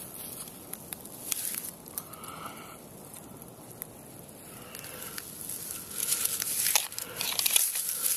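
Dry fallen leaves and grass rustling and crackling under close handling, with many small crunches and clicks; busier and louder from about six seconds in.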